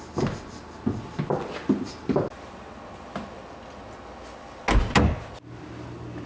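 A wooden interior door being pushed shut with two loud bangs about four and a half seconds in, then light clicks of a brass deadbolt being turned to lock it. Several light knocks come first.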